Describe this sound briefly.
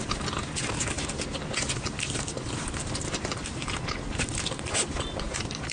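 Close-miked eating sounds of a mukbang: chewing and mouth clicks over a dense run of small crackling clicks.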